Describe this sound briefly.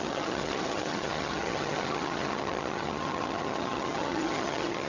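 Keihan 8000 series electric train pulling out of the platform and gathering speed, its wheels running on the rails with a rumble and a motor whine that rises slowly in pitch as it accelerates.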